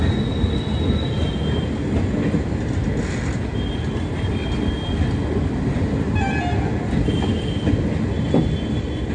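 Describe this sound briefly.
Garib Rath express coaches rolling past at speed: a steady rumble and clatter of wheels on the rails, with brief high squeals now and then.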